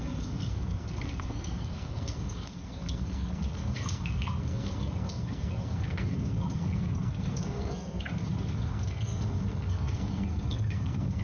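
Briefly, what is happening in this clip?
Water dripping and trickling down a wet, layered varvite rock face into a shallow pool, with scattered drips throughout. A steady low rumble sits underneath.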